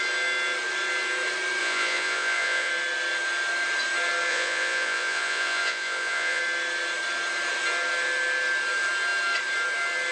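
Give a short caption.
CNC router spindle running at high speed while a small end mill carves a relief into a wooden board: a steady whine with the noise of the cutter chewing through the wood.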